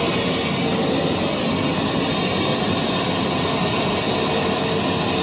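BR Standard Class 5 steam locomotive 73082 Camelot moving slowly, with a steady hiss of escaping steam.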